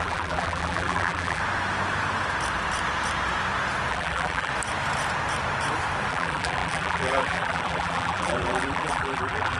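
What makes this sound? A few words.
ambient noise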